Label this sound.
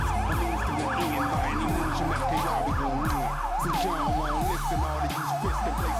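music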